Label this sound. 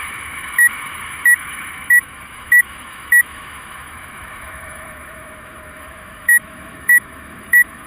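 variometer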